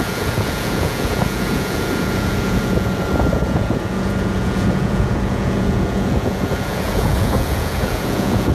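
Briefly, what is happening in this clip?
Ski boat's engine running steadily at towing speed, with wind buffeting the microphone and the rush of water from the wake.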